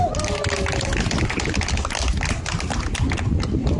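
Scattered hand clapping from a small audience: a run of sharp, uneven claps, several a second, thinning out towards the end.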